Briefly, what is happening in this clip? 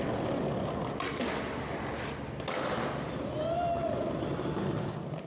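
Skateboard wheels rolling on concrete, with three sharp clacks of the board popping and slapping down on landing.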